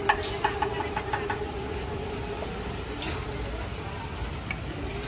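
A knife tapping quickly on a wooden cutting board as bananas are sliced, about five taps a second, stopping a little over a second in. A steady low rumble of street traffic runs underneath.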